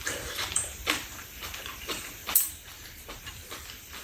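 Close-miked eating sounds: wet chewing and mouth smacks of someone eating marinated pork, with a few sharper clicks of metal chopsticks against the frying pan, over a low steady hum.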